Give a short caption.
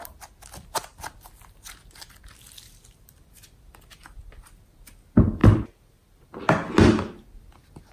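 Hands squeezing, stretching and pulling apart soft clay and slime: sticky crackling, popping and tearing sounds in irregular bursts.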